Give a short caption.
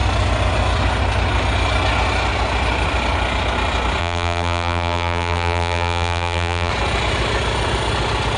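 Volvo D13 inline-six diesel engine of a 2011 Volvo semi tractor idling steadily, a low even rumble.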